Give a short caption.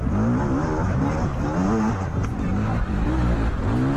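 Beta enduro motorcycle engine revving up and down in quick, repeated throttle blips as the bike works its way up a rocky climb.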